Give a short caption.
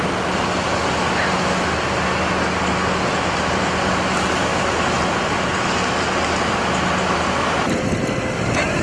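A small riverboat's engine running steadily, with water and wind noise, as the boat glides along.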